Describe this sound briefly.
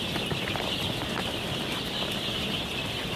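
Thousands of 12-day-old chicks peeping together in a dense, continuous chorus of high chirps.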